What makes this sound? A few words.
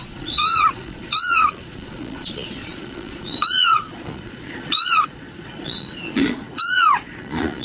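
kitten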